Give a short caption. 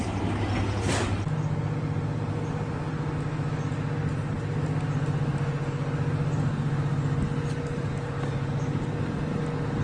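Diesel locomotive engine working steadily with a low hum as it hauls a train of coaches slowly out along a platform, heard from an open carriage window.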